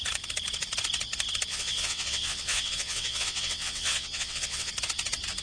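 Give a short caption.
Steady insect chorus: a dense, rapid clicking trill with a continuous high-pitched ring, like crickets chirping.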